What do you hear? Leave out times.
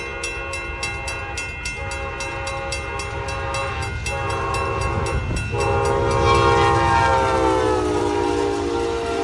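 Western-Cullen-Hayes Model M mechanical crossing bell ringing in rapid, steady strokes; the old bell is worn out but still works.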